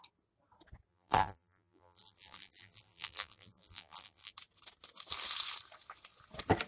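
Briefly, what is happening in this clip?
Frying in a steel kadai: oil sizzling around the ingredients, with a spatula scraping and knocking against the pan in irregular bursts.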